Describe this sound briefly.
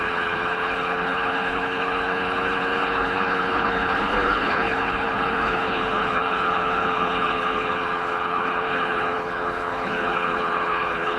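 Small 50 cc two-stroke moped engine of a Jawa 50-based racer held at high revs under hard throttle, a steady buzzing note.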